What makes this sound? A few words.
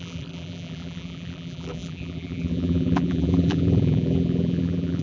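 vehicle engine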